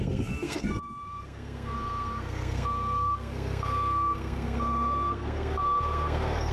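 Backup alarm of a Moffett truck-mounted forklift beeping, a single steady tone about once a second, over its diesel engine running, which grows louder about five and a half seconds in.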